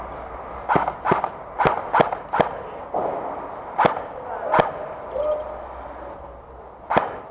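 Airsoft AK74 rifle firing single shots: about nine sharp cracks, five in a quick run between about one and two seconds in, then a few more spread out, the loudest near the end.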